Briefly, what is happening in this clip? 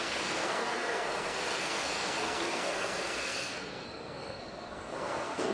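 Linear transfer machine running.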